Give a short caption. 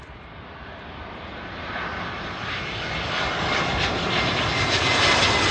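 British Airways Airbus A320-family twin-jet passing low overhead on final approach, its engines at approach power.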